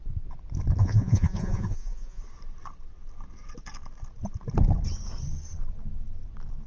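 Muffled underwater noise picked up by a camera held under water: two spells of low rumbling water movement, one about half a second in and one about four and a half seconds in, with scattered small knocks and clicks from the camera being handled.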